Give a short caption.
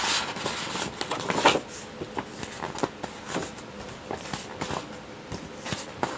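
Glossy paper brochure pages being handled and turned: soft rustles and light crackles in several bursts.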